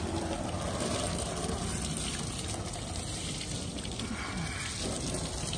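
Water spraying steadily onto a car's bodywork, rinsing the soap off.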